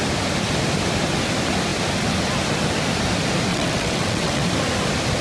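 Steady rush of water spilling over low cascades into a pool, an even wash of noise that does not change.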